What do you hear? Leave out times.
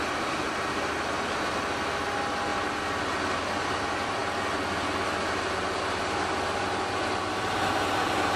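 Dewulf Potato4CE self-propelled potato harvester at work: its diesel engine running steadily under load together with the even clatter and hiss of its conveyors and cleaning section. The engine's tone shifts slightly a few times.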